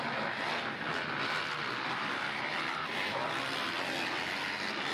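Several motocross dirt bikes racing together, their engines revving and running in a steady, dense mix.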